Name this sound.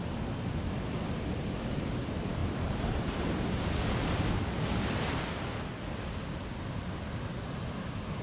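ocean surf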